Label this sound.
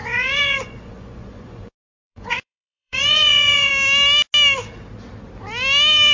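cat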